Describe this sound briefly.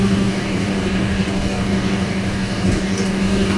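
Isuzu Cubic KC-LV280L city bus's V8 diesel engine pulling steadily under load on a hill climb, heard from inside the bus. It is a constant drone whose pitch creeps slowly upward.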